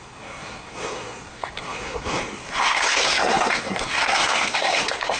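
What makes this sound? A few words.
water splashing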